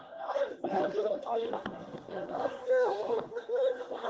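Several people's voices, talking and calling out over one another, with a single sharp click a little under two seconds in.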